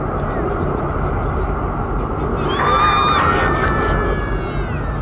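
Low, steady rumble of the Soyuz-2.1a rocket's engines running up to full thrust on the pad just before liftoff. About halfway through, a high-pitched call of about two seconds, falling slightly in pitch, sounds over the rumble.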